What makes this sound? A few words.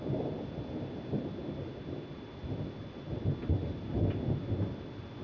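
thunder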